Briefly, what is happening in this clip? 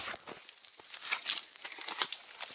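A loud, steady, high-pitched insect chorus fills the mangrove, with scattered crackles, knocks and thuds of footsteps and brushing branches as someone walks through the mud.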